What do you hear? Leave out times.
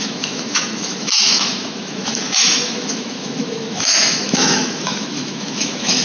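A piston ring being sprung over plastic guide strips onto a Royal Enfield piston: about seven sharp, unevenly spaced clicks and snaps of the ring and strips against the piston.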